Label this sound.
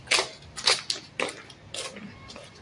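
footsteps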